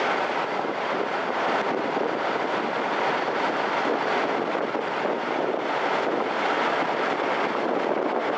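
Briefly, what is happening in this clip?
Steady rushing noise on board the car ferry Kuniga: wind buffeting the microphone over the running noise of the ship.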